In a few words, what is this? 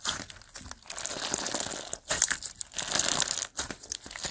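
slime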